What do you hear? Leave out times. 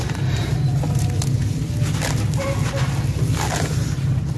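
Hands squeezing and crumbling gritty dark soil mixed with crumbled grey sand-cement chunks in a plastic tub: irregular gritty crunches and scrapes over a steady low hum.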